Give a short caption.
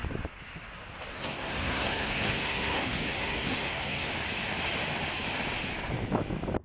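Diesel multiple-unit passenger train passing at speed close below.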